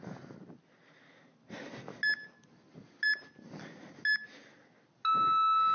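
Workout interval timer counting down the end of an interval: three short beeps a second apart, then one long, lower beep marking the switch to the next exercise.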